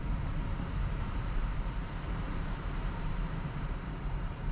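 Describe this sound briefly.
Subaru Forester e-BOXER mild-hybrid on the move: a steady low rumble of engine and road noise.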